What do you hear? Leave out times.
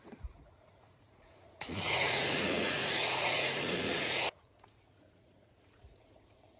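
Pressure washer jet blasting water against the inside of a plastic pond filter box.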